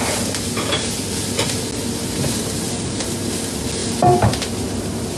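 Sliced winged beans sizzling in hot oil in a wok, stirred and scraped with a silicone spatula. A single short knock with a brief ring sounds about four seconds in.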